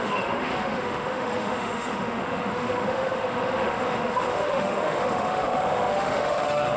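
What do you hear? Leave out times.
TriMet MAX light-rail train approaching on curved street track, growing steadily louder.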